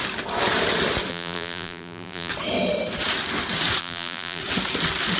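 Clear plastic bag crinkling and rustling as gloved hands work it off a large statue, with a brief lull about two seconds in.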